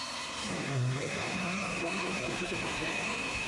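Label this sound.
magnetic drill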